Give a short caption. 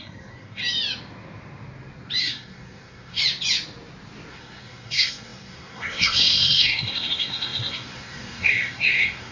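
Mockingbird singing a varied string of short phrases.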